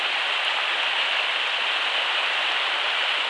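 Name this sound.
stream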